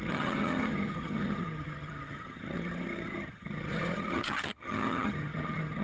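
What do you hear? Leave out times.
Dirt bike engine revving up and down as the rider rolls on and off the throttle, with several sharp knocks.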